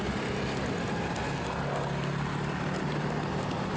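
Engine of a rail maintenance train running steadily as it passes along the track, a low hum over a constant noisy rumble.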